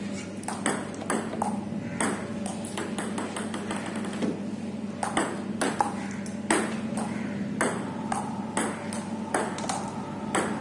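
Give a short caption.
Table tennis ball clicking off paddle and table in an uneven rally.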